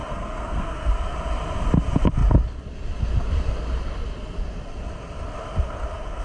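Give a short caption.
Whitewater rapids rushing loudly around a kayak as it runs the drops, with heavy rumbling buffeting from water and wind on the microphone.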